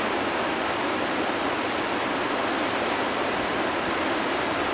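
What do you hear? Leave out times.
Whitewater rapids rushing steadily: a river's standing wave and surrounding rapids pouring over rocks, an even unbroken roar of water.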